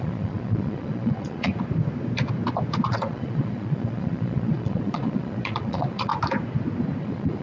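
Computer keyboard keys and mouse buttons clicking in short bursts, as values are typed and faces selected in CAD software, with a few single clicks and quick clusters of keystrokes.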